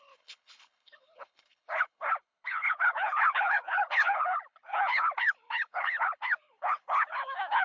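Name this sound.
dog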